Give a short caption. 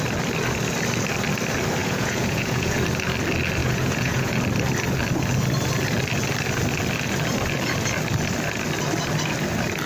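Motorcycle on the move: a steady rush of engine, road and wind noise.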